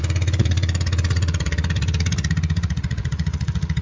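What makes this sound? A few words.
boat engine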